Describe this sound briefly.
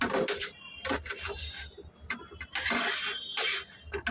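Small kitchen knife chopping a red onion against a tablecloth-covered surface: a long run of sharp taps in quick bursts with short pauses.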